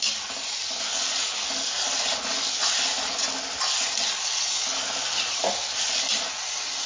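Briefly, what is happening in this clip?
Onion and tomato masala sizzling in a wide black frying pan as a freshly added spoonful of yogurt is stirred in, the metal slotted spoon scraping round the pan. Several sharp clicks come where the spoon knocks against the pan.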